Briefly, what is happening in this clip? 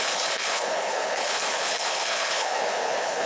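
Stick welding arc from a 120-amp handheld stick welder burning a 3/32-inch 6013 rod at about 84 amps: a crackling hiss.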